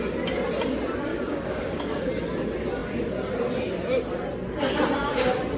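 Busy restaurant dining room: a steady hubbub of overlapping background chatter, with a few sharp clinks of dishes and cutlery.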